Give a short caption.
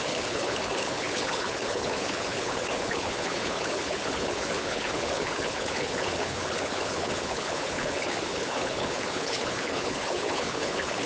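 Steady rainfall: an even hiss of falling drops, with single drops ticking out here and there.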